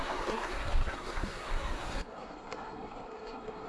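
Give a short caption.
Shallow mountain stream rushing over a rocky bed close to the microphone, with scattered low bumps and a few clicks.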